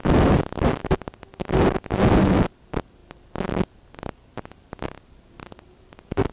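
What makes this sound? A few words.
FPV drone audio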